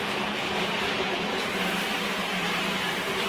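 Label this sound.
machinery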